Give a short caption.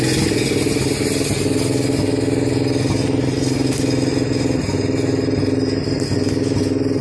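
A motor vehicle's engine running steadily.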